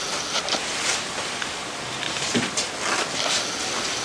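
Fine-tooth comb drawn through long, straightened hair: several brief, soft swishing strokes at an uneven pace.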